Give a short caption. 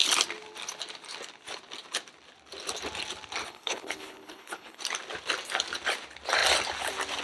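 Plastic bag crinkling and rustling as it is squeezed and kneaded by hand, working crushed biscuit crumbs into melted butter.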